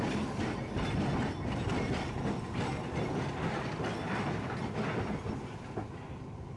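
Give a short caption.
Hiroden 100-type tram, car 101, rolling past and away along street track, its wheels clicking over the rail joints.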